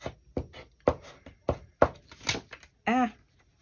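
Hands handling a paper cutout and glue on a collage page: a run of light taps and paper noises, about three a second, then a short hummed voice sound near the end.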